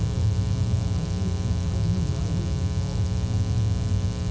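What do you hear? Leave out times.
Steady electrical mains hum and buzz, a low drone with many overtones that stays loud and unchanging throughout.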